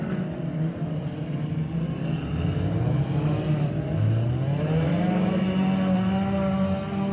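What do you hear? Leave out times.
Engines of several battered old cars in a wreck race, revving hard on a dirt track. Their pitches keep rising and falling and overlapping as the cars accelerate, lift off and pass.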